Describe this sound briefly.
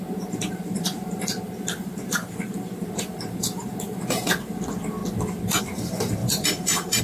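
Steel spoons scraping and clicking against stainless steel plates as they stir and scoop raw rice grains in water: scattered sharp clicks.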